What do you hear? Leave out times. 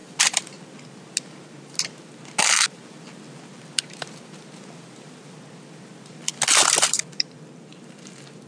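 Eating noises from a toasted sub sandwich held over its paper wrapper: about nine short, sharp crackles and clicks.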